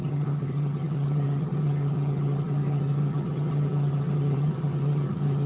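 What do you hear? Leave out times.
Steady low machine hum with a strong low tone and a ladder of fainter overtones, unchanging apart from a slow slight rise in level.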